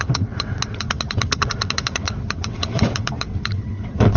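Fishing reel's ratchet clicking in an uneven run as a fish takes line off the reel, a bite the angler suspects is a conger eel; the clicks stop shortly before the end. One loud thump near the end.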